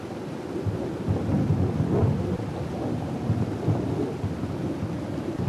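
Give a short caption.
Steady rain with rolling thunder, the low rumbles swelling a few times.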